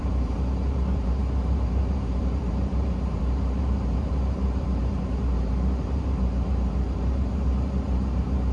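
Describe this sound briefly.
Steady low engine hum from inside the cabin of a 2017 Gillig BRT 40-ft transit bus, idling while stopped.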